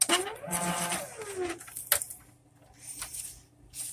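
Automatic paper towel dispenser's motor whirring for about a second and a half as it feeds out a sheet, its pitch rising and then falling, a test run on fresh batteries after a new roll is loaded. A few sharp plastic clicks follow.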